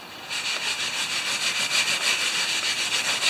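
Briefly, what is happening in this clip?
A cloth rubbed quickly back and forth over a wooden workbench top, wiping up spilled oil.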